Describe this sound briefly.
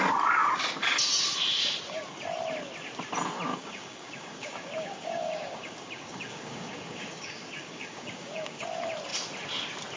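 Animal calls.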